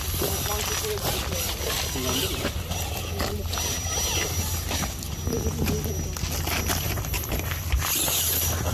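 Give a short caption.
Indistinct talking among people standing around.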